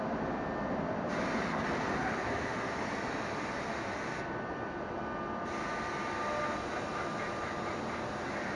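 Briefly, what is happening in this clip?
Biesse Rover A 5-axis CNC router machining wood.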